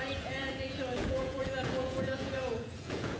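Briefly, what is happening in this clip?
Electric Traxxas Slash short-course RC trucks racing on a carpet track: motors whining and tyres squealing.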